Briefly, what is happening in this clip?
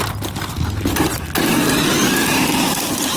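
Thunder Tiger e-MTA electric RC monster truck driving on loose gravel. Its motor whine rises and falls as it speeds up and slows.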